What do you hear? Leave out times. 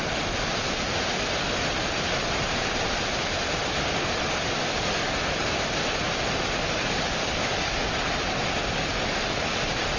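Floodwater rushing through a river diversion spillway: a loud, steady rush that keeps up without a break.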